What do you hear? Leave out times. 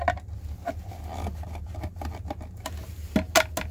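Small metal tools and parts clinking, tapping and scraping.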